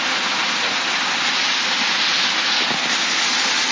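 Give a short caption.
Heavy rain pouring down hard, a loud steady hiss.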